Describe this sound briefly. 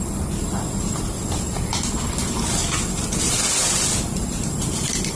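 Brown paper food wrapping rustling and crinkling as nasi padang packets are unfolded and emptied onto a plate.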